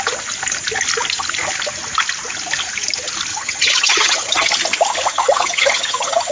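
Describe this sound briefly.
Running water trickling and splashing.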